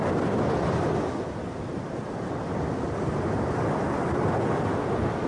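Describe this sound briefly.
Sea surf breaking on a sandy beach.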